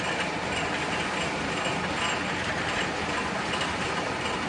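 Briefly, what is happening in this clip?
Small refractory castable mixer running steadily, its paddles churning the castable with a continuous fast mechanical rattle.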